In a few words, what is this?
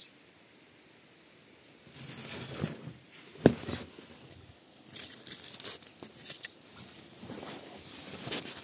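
leaves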